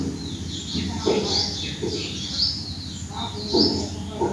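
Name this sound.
bird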